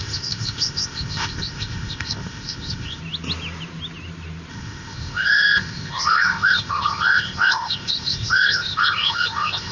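Several wild birds chirping and calling, many quick high chirps throughout. From about halfway through, louder, arched whistled calls lower in pitch join in. A faint steady low hum runs underneath.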